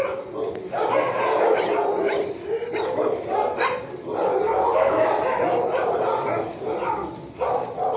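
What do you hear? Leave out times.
Shelter dogs barking and yipping in the kennel area.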